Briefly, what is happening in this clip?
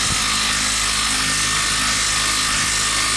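DeWalt cordless impact tool hammering continuously under load, driving a long lag screw into a wooden log; a steady rapid impacting rattle with a constant whine.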